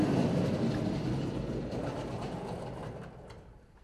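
Vertical sliding chalkboard panels being moved in their frame: a rolling rumble with light rattles, loudest at the start and fading away toward the end.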